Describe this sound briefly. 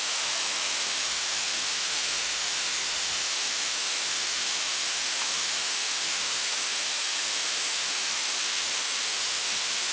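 A steady hiss throughout.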